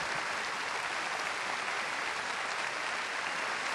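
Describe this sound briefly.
Large stadium crowd applauding, a steady sustained wash of clapping from thousands of hands.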